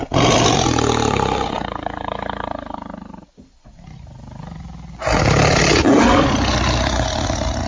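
Tiger roaring twice in long, rough calls. The second roar cuts off suddenly near the end.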